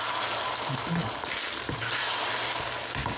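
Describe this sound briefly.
Beaten eggs sizzling in hot oil in a wok as a wooden spatula stirs and pushes them, the sizzle swelling and fading as the egg is moved.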